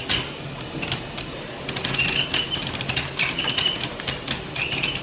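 Plastic gears and parts of a VEX Robotics Forklift Ball Machine toy clicking and rattling irregularly as its hand crank is turned. A few short high chirps sound between the clicks.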